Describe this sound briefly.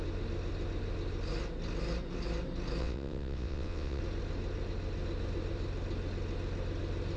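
John Deere 850J crawler dozer's diesel engine running steadily.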